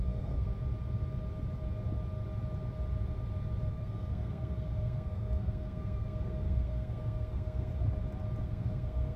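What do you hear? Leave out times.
Cabin noise inside an Embraer 175 taxiing after landing: a steady low rumble with a constant whine at one pitch.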